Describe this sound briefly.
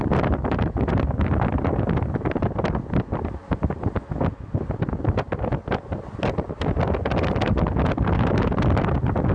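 Loud wind buffeting the microphone of a camera held out of a moving car, with road noise underneath and frequent gusty crackles.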